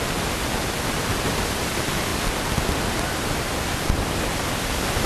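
Wind on the microphone: a steady broad hiss with an uneven low rumble from gusts buffeting it.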